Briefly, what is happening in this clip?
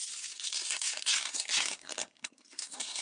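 Trading card pack wrappers crinkling and tearing as packs are ripped open and handled. It comes in three long stretches of dense crackle.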